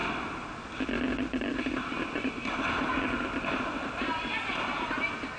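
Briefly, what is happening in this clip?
Padel balls being struck by rackets and bouncing.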